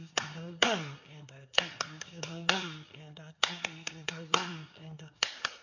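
Hand claps in an uneven march rhythm, some in quick pairs, clapping out a snare drum part over a man's voice counting the subdivisions aloud ("one-e-and-a, two-e-and-a").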